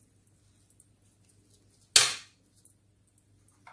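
One loud, sharp plastic snap about two seconds in, as a figure is pressed into place in a plastic toy carriage. A couple of faint plastic taps follow near the end.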